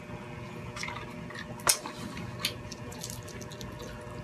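Small clicks and crackles of baked shrimp being peeled by hand and eaten, with one sharp click a little past one and a half seconds in and a smaller one about two and a half seconds in.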